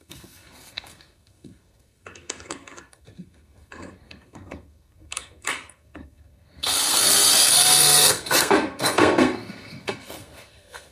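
Cordless drill driving screws into the corners of a pine frame: one steady run of about a second and a half past the middle, then a few short bursts. Light knocks of the wood being handled come before it.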